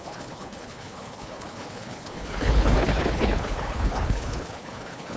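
Steady rain with a thunderclap about two and a half seconds in. The thunder rumbles for about two seconds, swells again briefly, then stops suddenly while the rain goes on.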